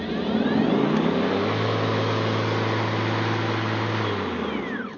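DeWalt FlexVolt 60V cordless lawn mower's electric motor and blade spinning up with a rising whir. It runs steadily for a couple of seconds with no grass load, then winds down with a falling pitch near the end.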